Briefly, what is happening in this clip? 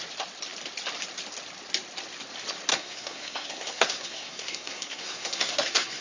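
Large, quarter-sized hailstones pelting down: a steady hiss of falling hail and rain, with sharp cracks as single stones strike at irregular moments.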